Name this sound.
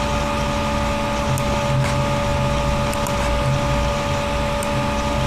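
computer mouse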